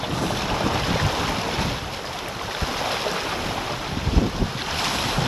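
Wind buffeting the microphone over the rush of water along a J/24 keelboat's hull under sail, with a hiss of spray swelling near the end.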